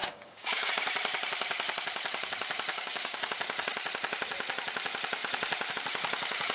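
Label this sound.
airsoft gun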